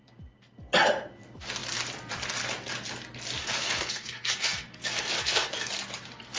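A brief loud sound about a second in, then plastic packaging crinkling continuously as it is handled and opened.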